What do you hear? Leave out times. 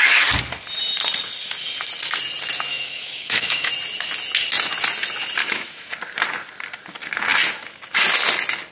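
Paper courier mailer bag being torn open and crinkled by hand: repeated rips and rustling in irregular bursts.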